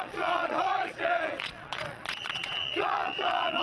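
A crowd of many voices shouting together in unison, in two long bursts, with sharp claps or clicks scattered through. A steady high-pitched tone joins about halfway through.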